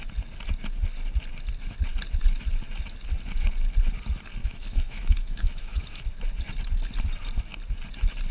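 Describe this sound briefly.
Cannondale Trail 7 mountain bike rolling slowly over a dirt and stony trail: a steady rattle of many small knocks and clicks from the bike and tyres over stones, over a constant low rumble.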